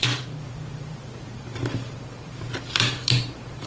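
Three sharp clicks or taps from hands handling planner stickers and paper close to the microphone: one just after the start, then two close together about three seconds in, with quiet between.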